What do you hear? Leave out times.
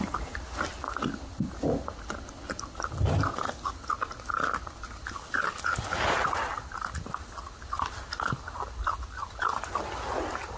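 Miniature dachshund puppy chewing and crunching a cream-filled sandwich cookie.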